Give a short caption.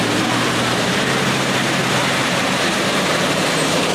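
Steady hiss of rain and wet ambience.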